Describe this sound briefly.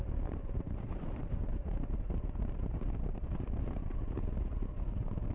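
Wind buffeting the microphone and road rumble from the Zero DSR-X electric motorcycle riding a dirt road, with a faint steady whine from its electric drivetrain. Irregular clunks and rattles run through it, which the rider puts down to the luggage racks or the tag assembly.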